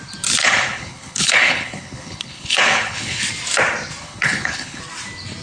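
Kitchen knife slicing through an onion into a wooden cutting board: about nine sharp cuts at an uneven pace, a second or less apart, some with a short rasp after the knock. The cuts stop about four seconds in.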